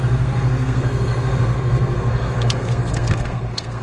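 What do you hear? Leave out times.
Steady low hum of refrigerated drink coolers, with light clicks of plastic water bottles being handled at the open cooler door.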